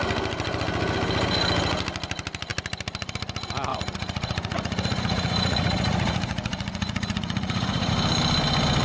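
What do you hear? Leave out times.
Single-cylinder diesel engine of a two-wheel walking tractor running steadily with a rapid, even chugging.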